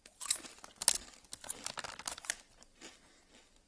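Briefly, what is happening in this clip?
Close-up crunching and chewing of Takis Nitro rolled tortilla chips, a string of sharp crunches.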